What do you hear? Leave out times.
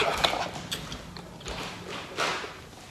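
Biting into and chewing raw lemon wedges: quiet, wet mouth sounds with scattered small clicks.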